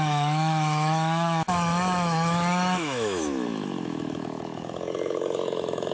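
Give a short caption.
Two-stroke petrol chainsaw cutting into a tree stump, its engine pitch sagging and recovering as the chain bites into the wood.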